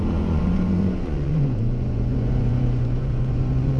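Chevrolet Omega Suprema's engine running under throttle, heard from inside the cabin. Its note rises a little, drops sharply about one and a half seconds in, then holds steady at a lower pitch.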